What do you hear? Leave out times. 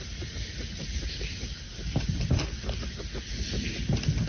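Guinea pig drinking from a water bottle's metal sipper tube: faint, irregular clicks and taps of its teeth and tongue on the spout, a few of them louder.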